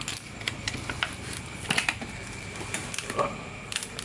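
Irregular light clicks and taps of hands handling the parts of an opened LED TV's backlight assembly, over a faint steady hum.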